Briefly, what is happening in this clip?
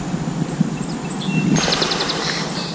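Spinning reel clicking in rapid runs while the rod is under load from a hooked fish, with scattered handling knocks.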